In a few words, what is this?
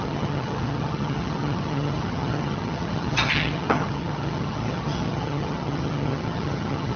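snooker balls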